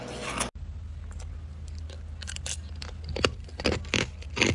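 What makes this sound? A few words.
ice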